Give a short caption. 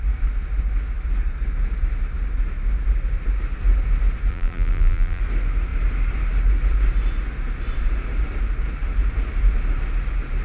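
Wind rushing over the microphone of a camera on a moving motorcycle, a steady low rumble.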